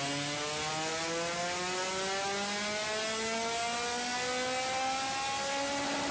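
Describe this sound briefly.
Supercharged Honda K20 engine in a Civic EG hatch on a chassis dyno, making two full-throttle pulls.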